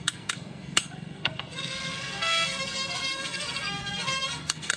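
Ball-peen hammer blows riveting lining onto a truck brake shoe against a steel block: several sharp metallic strikes in the first second and a half and a few more near the end. In between, a vehicle horn sounds for about three seconds, its pitch stepping partway through.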